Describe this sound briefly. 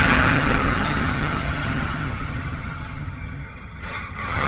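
Arctic Cat 1000 XT ATV's V-twin engine running under way.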